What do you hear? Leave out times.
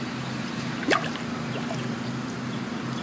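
Small water plops and drips at the surface of shallow water.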